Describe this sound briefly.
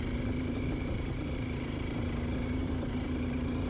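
Honda XR150L's single-cylinder four-stroke engine running under way on the bike, its pitch climbing slowly and falling back several times as the rider accelerates and lets off.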